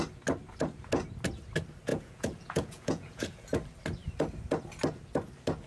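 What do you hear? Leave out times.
Wooden pestle pounding garlic, red chilies and shallots in a wooden mortar.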